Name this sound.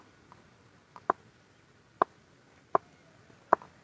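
knocks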